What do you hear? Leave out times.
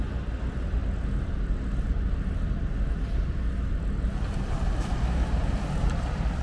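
Truck and road-traffic noise with a steady low rumble, starting abruptly after a moment of silence.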